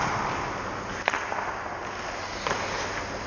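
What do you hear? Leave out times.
Ice hockey skates scraping and cutting across the ice.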